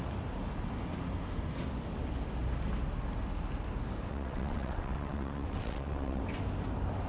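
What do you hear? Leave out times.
Steady low engine rumble as a RAM pickup is driven down a car carrier trailer's steel deck and ramps.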